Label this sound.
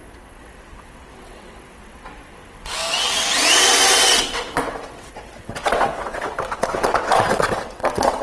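cordless drill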